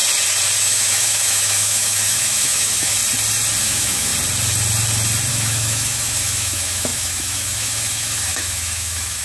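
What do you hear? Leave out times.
Ginger, garlic and onion paste frying in hot mustard oil in a karai, a steady sizzle.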